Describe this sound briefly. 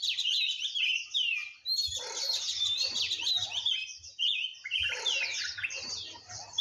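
Several birds chirping and whistling at once in a dense chorus of quick, high, overlapping notes and short gliding calls, with hardly a pause.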